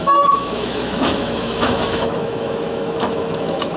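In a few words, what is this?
laser cutter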